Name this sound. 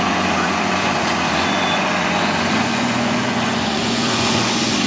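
tractor engine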